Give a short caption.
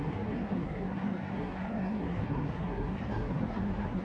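Car ferry Kuniga's diesel machinery running in a steady low rumble as she gets under way from the quay, with water churning alongside the hull.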